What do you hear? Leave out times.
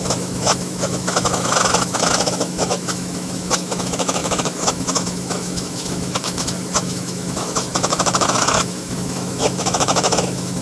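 Flex-nib fountain pen scratching on sketchbook paper: three runs of quick hatching strokes, with single ticks of the nib touching down between them.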